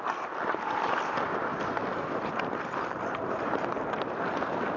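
Ice hockey skate blades carving and scraping across the ice, a steady hiss with a few faint clicks.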